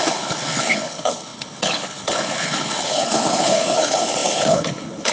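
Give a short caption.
Skateboard wheels rolling on smooth concrete with a steady rumble, broken by sharp clacks of the wooden deck.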